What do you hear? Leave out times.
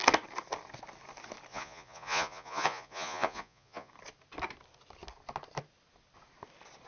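Hands opening a cardboard phone box and handling plastic packaging.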